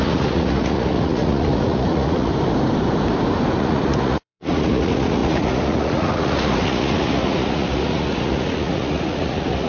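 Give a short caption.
Ocean surf breaking and washing up over the sand at the water's edge, a steady rushing wash.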